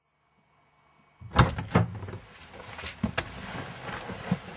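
Thumps and knocks from someone settling into a car's driver seat, starting after a second or so of silence. The loudest two come close together near the start, with a few lighter knocks after.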